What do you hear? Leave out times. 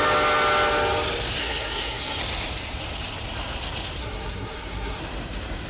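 Freight locomotive air horn of NS 4071 leading a Norfolk Southern manifest train.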